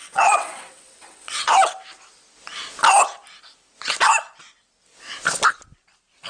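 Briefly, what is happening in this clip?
French bulldog puppy growling and barking.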